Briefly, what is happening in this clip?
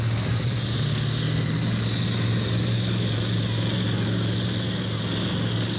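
Massey Ferguson 1155 farm-class pulling tractor, a Perkins V8 diesel, running flat out under full load while dragging the weight sled.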